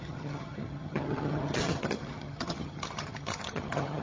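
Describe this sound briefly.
Aerial firework shells bursting overhead.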